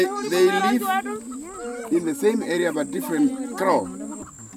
Young Himba woman singing, and Himba guide introducing us to the people.